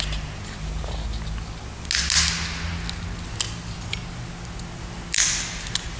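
Three crisp snaps, two close together about two seconds in and one more past the five-second mark, each trailing off briefly in the church's echo: a large altar host (communion wafer) being broken into pieces.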